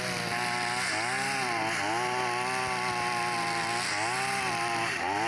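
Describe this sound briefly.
Backpack brush cutter's 42cc engine running at high speed, its square 2.4 mm nylon line slashing through tall cogon (lalang) grass.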